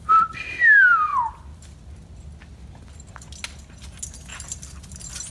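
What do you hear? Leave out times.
Dog whining.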